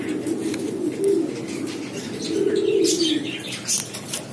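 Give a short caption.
Lahore pigeons cooing steadily in a low wavering drone.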